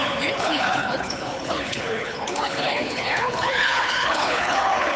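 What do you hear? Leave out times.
A basketball bounces on a hardwood gym floor during play, amid constant overlapping chatter and shouts from players and spectators.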